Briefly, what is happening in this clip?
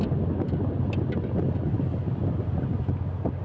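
Wind buffeting the microphone: a loud, steady low rumble.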